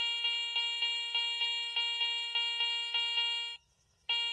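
Garrett ACE 400i metal detector with a Cors Strike coil giving its target tone for a 5 Mark silver coin. A pitched beep repeats about three times a second, stops for about half a second near the end, then starts again.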